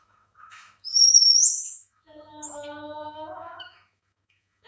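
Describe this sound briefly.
Baby macaque crying for its mother: three high, shrill squeals.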